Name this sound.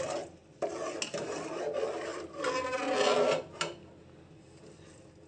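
spoon stirring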